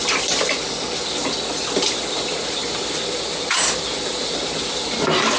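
Dishes being handled at a kitchen sink: a few light clinks, then a sharper clatter about three and a half seconds in and a short ringing clink near the end.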